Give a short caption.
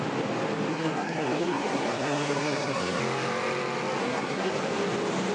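Several modified hobby stock race car engines running at speed together on a dirt oval, a continuous loud sound whose pitch rises and falls gradually as the field goes around.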